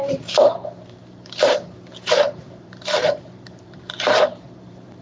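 Chef's knife chopping through crisp vegetable strips onto a cutting board: about six separate cuts roughly a second apart, the second one the loudest.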